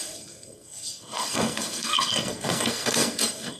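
Plastic scraping and clicking as the drum unit of a Kyocera TASKalfa 1800 copier is slid out of the machine. The handling starts about one and a half seconds in and ends with two sharp clicks.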